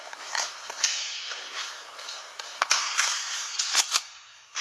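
Airsoft gunfire: a handful of sharp, separate cracks of replica shots and BB hits, the loudest cluster about four seconds in, over a rustling hiss of movement and gear.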